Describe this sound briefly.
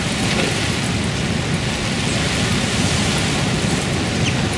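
Steady rain.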